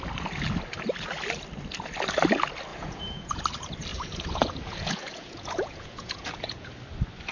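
Irregular splashing and sloshing of shallow river water, with a low, gusty rumble of wind on the microphone.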